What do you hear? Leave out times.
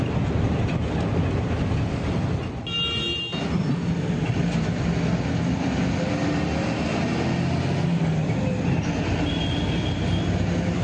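A moving bus heard from inside the cabin: the engine runs with road rumble, its note rising and falling with the traffic.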